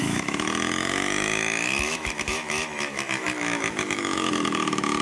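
Small motorcycle engine with no exhaust fitted, spun over by an electric drill on its crankshaft nut, catches and runs on its own. It revs up and down unevenly with sharp pops.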